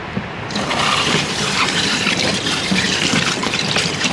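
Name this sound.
running water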